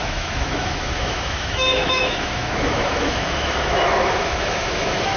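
Steady loud background noise of machinery and traffic, with a short vehicle-horn toot about one and a half seconds in.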